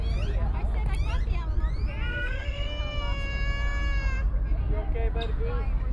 Austin, Texas State Capitol, Park
USA, Austin, Texas, Capitol, Birds, Children, binaural
Austin, TX, USA, 11 November, ~16:00